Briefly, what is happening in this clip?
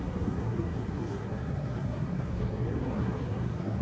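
Steady low rumble of outdoor street background noise, with no distinct events.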